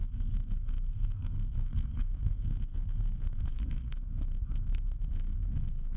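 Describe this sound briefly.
Steady low rumble of wind buffeting an action camera's microphone while riding down a dirt road, mixed with vehicle travel noise and scattered small ticks and rattles from the rough surface.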